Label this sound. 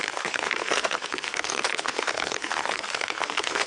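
rain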